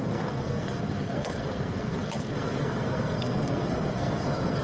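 A steady low motor hum, with two sharp clicks a little under a second apart in the first half.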